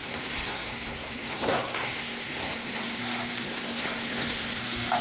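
Cut cauliflower, potato and carrot pieces sizzling in oil in a frying pan while a spatula stirs them, scraping the pan a couple of times. The vegetables are being sautéed with cumin, turmeric, chili powder and salt.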